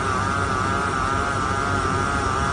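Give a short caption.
Electric massager motor running with a steady, slightly wavering hum.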